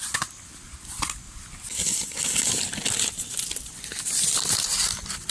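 A few soft slaps of dough patted between the hands, then, from about one and a half seconds in, a plastic bag crinkling as it is handled.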